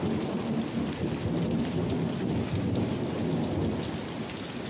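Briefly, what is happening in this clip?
Thunder rumbling over steady rain.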